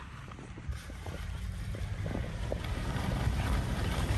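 Jeep Grand Cherokee's engine rumbling under load as it is driven slowly through a trail obstacle, getting louder toward the end, with wind on the microphone.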